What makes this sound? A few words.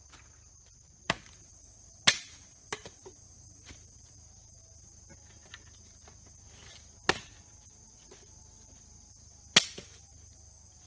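wood chopping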